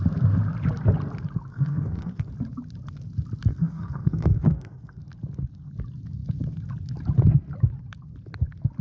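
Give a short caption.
Water heard through a camera held underwater: a low muffled rumble of moving water that swells and fades irregularly, with many small clicks and crackles.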